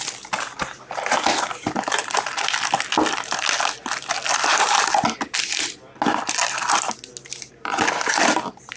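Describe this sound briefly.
Foil packs of Upper Deck hockey cards crinkling and rustling as they are handled out of their cardboard box and stacked, with sharp clicks and taps from the cardboard and the packs being set down.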